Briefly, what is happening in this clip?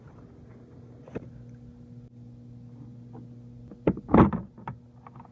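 Plastic retaining clips of a Honda CR-V rear cargo-area trim panel snapping loose as the panel is pried off with a plastic pry tool.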